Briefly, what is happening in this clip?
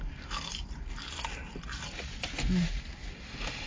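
Close chewing and biting sounds of people eating a cheeseburger and French fries.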